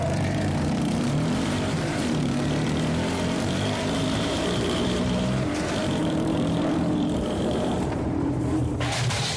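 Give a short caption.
Pitbike and quad bike engines running and revving, their pitch rising and falling again and again as they ride.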